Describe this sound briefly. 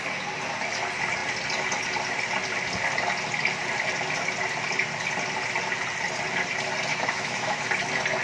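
Water from a homemade overhead aquarium filter falling back into the tank, a steady splashing and trickling, with a faint hum from the submersible pump under it.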